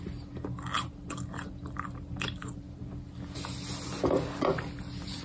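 A person biting into and chewing toast spread with peanut butter close to the microphone: soft scattered crunches and mouth sounds, with two louder short sounds about two-thirds of the way through.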